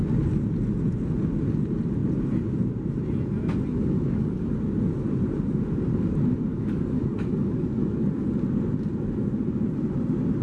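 Airbus A330-343 cabin noise during the landing rollout: a loud, steady low rumble of the engines and the wheels on the runway, heard from a window seat over the wing. A few light clicks sound in the middle.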